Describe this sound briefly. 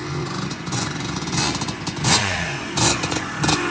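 Thirty-year-old Kawasaki dirt bike's engine running as it is ridden, revving up and dropping off again and again between gear changes.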